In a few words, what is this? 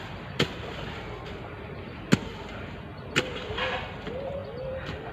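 hoe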